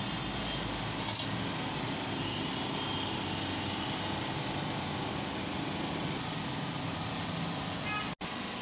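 Steady mechanical running noise from a small motor, with a momentary gap about eight seconds in and a sharp click near the end.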